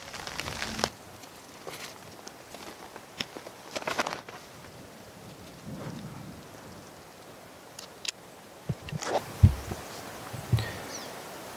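Soft handling of climbing rope and gear on a tree: brief rustles near the start and about three and a half seconds in, then a few sharp clicks and thumps near the end, over a steady faint hiss.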